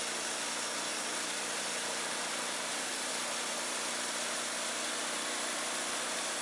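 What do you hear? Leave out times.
Portable band saw mill running on its small gas engine, the band blade cutting a 2-inch board off a squared log: a steady engine drone with the hiss of the blade in the wood.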